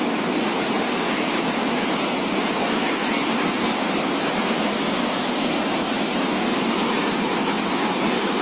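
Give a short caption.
Heavy water gushing steadily from the pump house's large outlet pipes and crashing into the canal.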